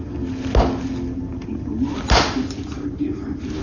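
Flint knapping on heat-treated Flint River chert: two sharp clicks about a second and a half apart as flakes are struck or pressed off the stone, with a faint tick after the second.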